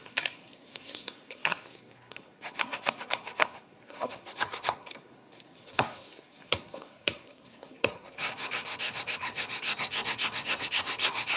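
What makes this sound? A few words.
file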